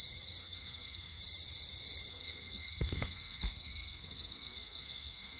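Night chorus of crickets and other insects: a steady, high-pitched pulsing trill. A few soft low thumps at the start and again about three seconds in.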